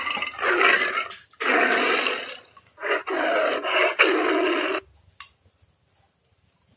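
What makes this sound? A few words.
human voice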